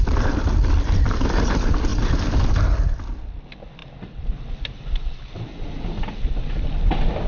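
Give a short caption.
Mountain bike clattering over rocky trail: a fast, uneven run of knocks and rattles from tyres striking rock and the bike shaking, over a steady rumble.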